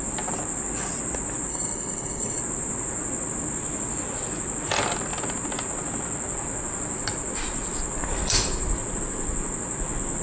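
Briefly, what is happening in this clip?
Drawing instruments handled on a paper drawing sheet.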